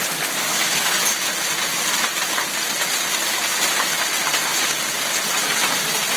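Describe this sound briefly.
Hailstorm: hail and rain pelting the lawn, pavement and dead leaves, a steady, dense hiss of countless small impacts.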